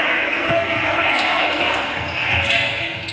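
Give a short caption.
Game sounds in a large gym: a basketball being dribbled on a hardwood floor among indistinct calls from players and spectators.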